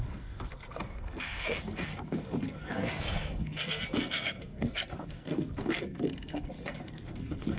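Wind rumbling on the camera microphone aboard a small fishing boat, with scattered sharp clicks and knocks as a baitcasting rod and reel are handled.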